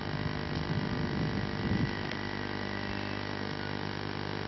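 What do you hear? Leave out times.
Steady drone of a moving car's engine and road noise.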